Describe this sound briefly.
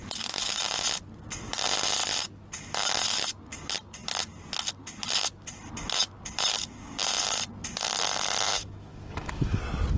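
MIG welder laying heavy tacks along a butt-welded floor patch on a car's underside.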